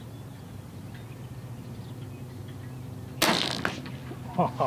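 Cothran .457 big-bore high-pressure-air pistol firing one 254-grain bullet: a single loud, sharp report about three and a half seconds in. Under half a second later comes a second, fainter crack as the bullet strikes the can target at 50 yards. A low steady hum runs underneath.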